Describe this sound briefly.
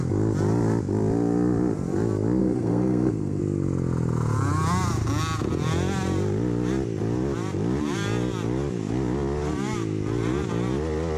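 Small youth quad (peewee ATV) engines racing, revving up and down over and over with the throttle. More than one engine is heard at once at times.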